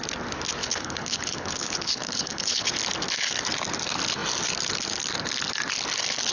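A foil-and-paper wrapper crinkling and crackling as a coffee cube is unwrapped by hand, a dense run of small crackles.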